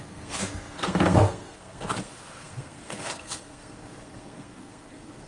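Mostly quiet small-room tone with a few faint clicks and rustles and one short low murmur about a second in. A faint steady hum runs underneath.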